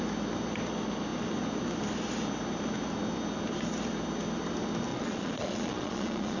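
A few scattered key clicks on a laptop keyboard, with one sharper click about five and a half seconds in, over a faint steady hum.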